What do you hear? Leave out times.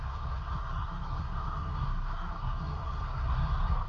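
Semi truck's diesel engine running steadily while the tractor-trailer is backed into a loading dock.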